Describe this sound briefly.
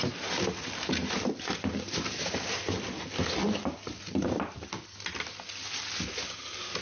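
Clear plastic packing bag crinkling and rustling as a stainless steel saucepan is pulled out of a cardboard box, with light clinks of the metal cookware.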